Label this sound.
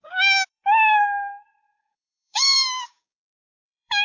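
cat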